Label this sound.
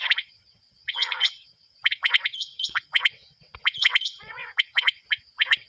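quail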